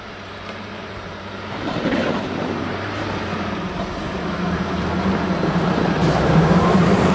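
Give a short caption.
UAZ Patriot SUV's engine and its tyres on packed snow, growing steadily louder as it drives up the track and comes close.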